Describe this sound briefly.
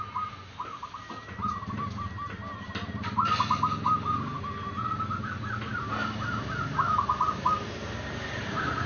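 Zebra doves (perkutut) cooing.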